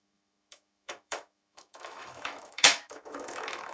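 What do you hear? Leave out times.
Small magnetic balls clicking and clacking as sheets of them are laid down and snapped into place, with rattling scrapes as the balls shift against each other.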